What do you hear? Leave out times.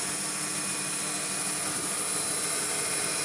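Altendorf F-90 sliding table panel saw running without a cut, a steady machine hum with several whining tones.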